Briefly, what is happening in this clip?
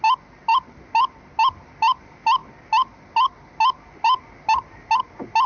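White-breasted waterhen calling.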